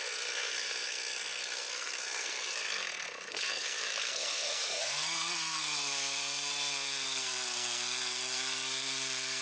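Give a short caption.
Chainsaw with a freshly dressed bar running at full throttle and cutting slabs off a log, the engine held steady under load.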